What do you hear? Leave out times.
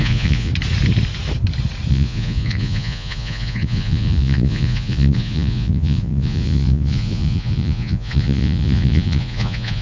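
Aerosol can of copper gasket spray hissing as it coats a cylinder-head gasket, with a few light clicks and knocks.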